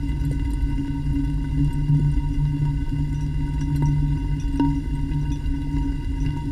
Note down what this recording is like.
two small omnis in two empty bottles...rain is starting...